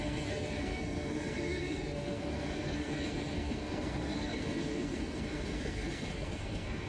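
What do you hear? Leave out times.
Freight train tank cars rolling past close by.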